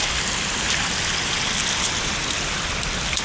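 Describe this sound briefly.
Steady rushing of a shallow river running over stones, with a few short sharp clicks.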